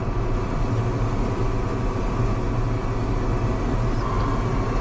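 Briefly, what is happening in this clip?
Farm tractor running steadily across a rough field while pulling a fertilizer spreader: a constant engine drone with a steady whine over it.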